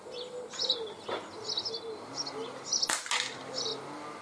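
A single shot from a Sig Sauer M17 CO2 blowback pellet pistol about three seconds in, a sharp crack, followed about a fifth of a second later by a fainter knock that the shooter takes for the pellet hitting the target's wooden frame. Small birds chirp repeatedly throughout.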